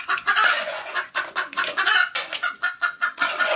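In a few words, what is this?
chicken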